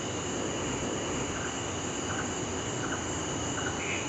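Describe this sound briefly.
Night insect chorus of crickets: a steady high trill.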